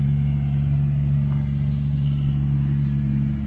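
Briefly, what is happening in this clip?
Steady low drone of an engine running, holding one pitch with no revving.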